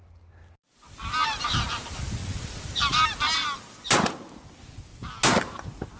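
A flock of wild geese honking, then two shotgun shots about a second and a half apart, the loudest sounds here, with fainter sounds trailing after.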